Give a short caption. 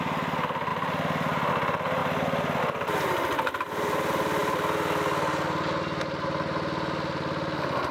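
Small engine of a homemade tractor running steadily at an even speed, while the tractor drives and works its front loader's hydraulics.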